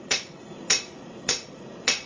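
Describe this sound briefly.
Hand hammer striking red-hot medium-high-carbon steel held in tongs on an anvil.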